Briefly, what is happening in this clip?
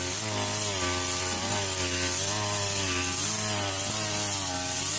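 Backpack two-stroke brush cutter running and cutting grass. The engine's pitch rises and falls repeatedly as the throttle is worked through each sweep, over a steady buzz and a hiss.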